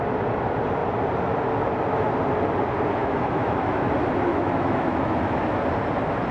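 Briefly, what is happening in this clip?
Montreal Metro train running through a station.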